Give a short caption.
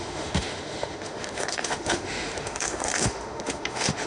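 Light ticks and rattles of seasoning being shaken onto a raw steak.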